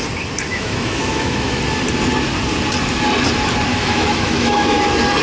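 Steady engine noise from vehicles, a low rumble with a faint hum over it, slowly growing louder.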